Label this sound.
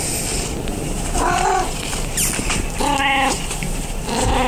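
cat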